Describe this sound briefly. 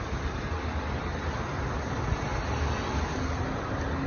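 City street traffic noise: a steady rumble of passing cars and buses.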